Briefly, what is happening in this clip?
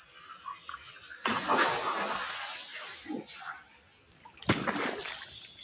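Whopper Plopper topwater lure being retrieved across the water, its tail churning the surface in irregular splashing bursts.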